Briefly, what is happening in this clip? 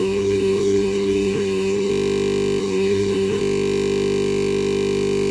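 Hermetic refrigerator compressor, single-piston, with its shell cut open, running on direct mains power: a loud, steady, noisy hum as the piston keeps compressing and pumping out air.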